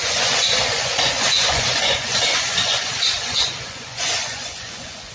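Liquid poured into a hot wok of frying onions and pork sizzles, and a metal spatula scrapes and knocks against the wok in about half a dozen sharp strokes over the hiss of the frying, which fades toward the end.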